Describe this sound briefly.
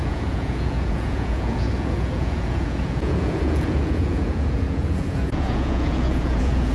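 Steady street ambience.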